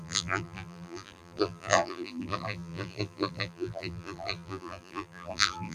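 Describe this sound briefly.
Irregular small clicks and crackles of eggshell being picked and peeled by hand off a boiled fertilized egg (balut), close to the microphone.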